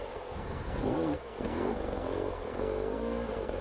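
Dirt bike engines: one idling steadily close by, while another enduro bike revs up and down in bursts as it is wheelied up a steep muddy rut.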